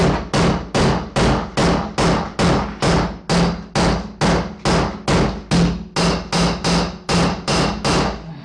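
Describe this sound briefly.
Hammer blows on a steel drift, driving a new crankshaft ball bearing into a Zündapp engine case half. A few lighter taps come first.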